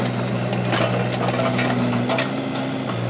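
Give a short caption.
Mini excavator's diesel engine running steadily.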